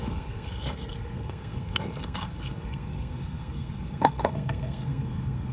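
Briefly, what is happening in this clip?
Light clinks and scrapes of a tiny spoon against a miniature clay pot and its clay lid.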